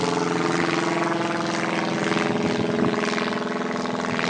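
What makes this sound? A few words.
autogyro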